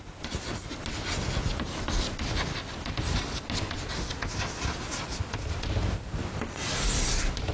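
Chalk writing on a blackboard: faint quick taps and short scratches as letters are written, then one longer scrape near the end as the heading is underlined.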